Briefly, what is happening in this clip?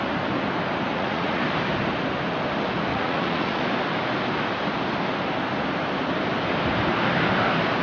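Heavy sea surf: big waves breaking and surging over a beach and rocks in a continuous rush of water.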